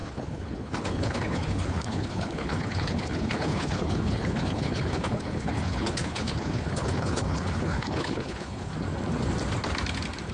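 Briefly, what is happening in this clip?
Steady running noise of a 15-inch-gauge miniature railway train: wheels on the rails and the rush of wind beside the carriage.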